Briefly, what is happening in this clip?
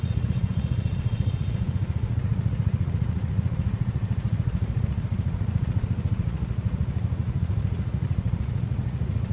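Motorcycle engine idling at a standstill: a steady, even low rumble.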